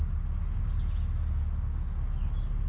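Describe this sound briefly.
Steady low rumble of a heavy dump truck's diesel engine, with songbirds chirping repeatedly over it.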